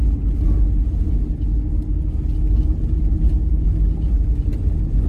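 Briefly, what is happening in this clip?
Vehicle driving on a rough dirt road, heard from inside the cabin.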